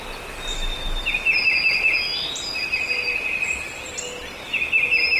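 Small songbirds singing in a dawn chorus: several fast, high trills repeating every second or so, with thin higher whistled notes between them, over a faint steady outdoor hiss.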